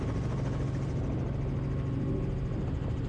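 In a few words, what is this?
helicopter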